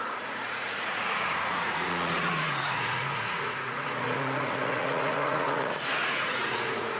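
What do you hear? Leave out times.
Several cars driving past one after another, their engines revving up in pitch as they accelerate out of a corner, with pauses where they shift gear.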